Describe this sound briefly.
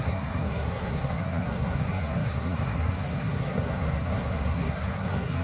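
Steady, loud jet-engine rumble that does not let up.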